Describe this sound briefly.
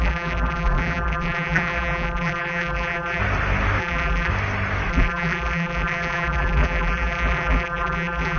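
Steady radio hiss with a low hum: the open air-to-ground voice channel of the Apollo mission audio between transmissions.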